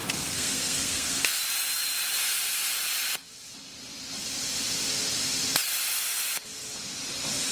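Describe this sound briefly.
Hypertherm HPR400XD plasma torch marking steel plate: after a low machine hum.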